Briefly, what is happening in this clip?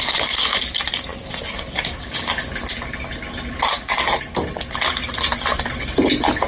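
Pouches of cat food being handled, opened and emptied into a small dish: plastic crinkling with scattered clicks and clinks of the dish.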